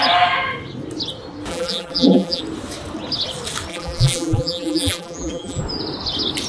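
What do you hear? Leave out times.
Small birds chirping on and off.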